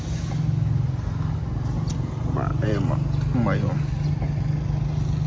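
Kubota ZT140 single-cylinder diesel engine running at a steady idle, a low, even chugging that grows a little louder just under half a second in.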